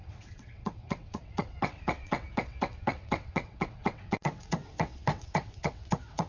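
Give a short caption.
A knife mincing red chilies on a thick wooden chopping block.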